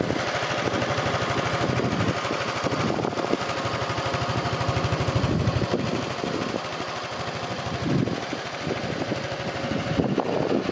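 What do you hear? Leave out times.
Honda NSS300 Forza scooter's single-cylinder engine idling steadily.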